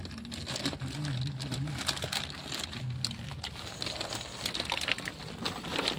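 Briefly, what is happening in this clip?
Plastic sheeting rustling and crinkling, with many small taps and scrapes, as gloved hands sift through soil, rotted cloth and bone fragments lying on it.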